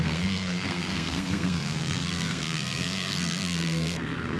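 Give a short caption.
MX2-class motocross bikes racing on a dirt track, engines revving up and down with the pitch rising and falling through throttle and gear changes.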